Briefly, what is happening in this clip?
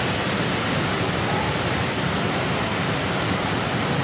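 Forest ambience.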